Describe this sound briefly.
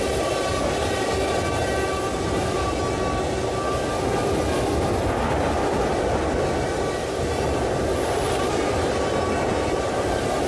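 Drone motors and propellers whining steadily over a rushing noise.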